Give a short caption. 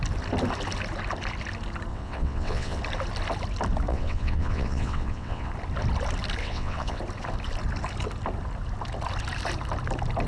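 Kayak paddle blades dipping into the water with irregular splashes and drips, over a steady low rumble of wind buffeting the microphone.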